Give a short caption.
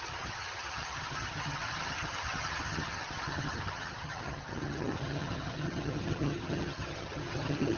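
Fast stream water rushing and churning white over a low drop: a steady, even rushing noise.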